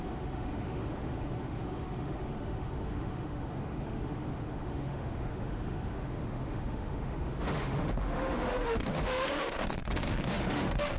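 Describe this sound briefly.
A road vehicle driving, with steady, loud engine and road rumble.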